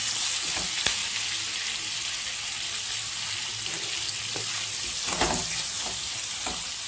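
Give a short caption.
Sliced onions sizzling in hot mustard oil in a wok, stirred with a wooden spatula that scrapes the pan several times at irregular intervals.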